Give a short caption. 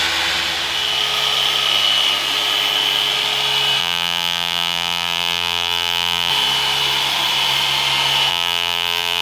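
Dual-action polisher running steadily with its pad on car paint during paint correction.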